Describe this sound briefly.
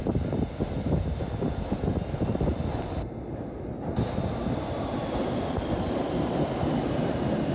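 PATH PA-5 subway train running in an underground station.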